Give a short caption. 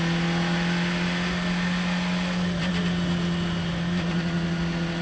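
Radical open-cockpit race car engine heard onboard, running steadily at a mid-range pitch at part throttle.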